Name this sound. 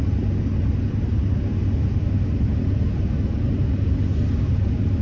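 rumble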